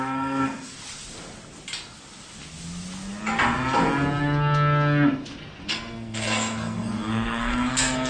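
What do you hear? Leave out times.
Charolais cow mooing: three long moos, each rising in pitch.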